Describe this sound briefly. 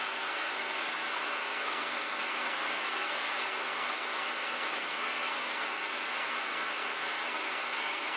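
Engine driving a fire pump, running steadily under load while it feeds the hose lines, with the hiss of the water jets beneath.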